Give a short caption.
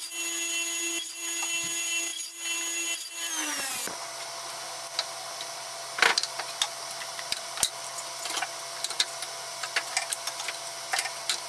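Radial arm saw motor running with a steady whine.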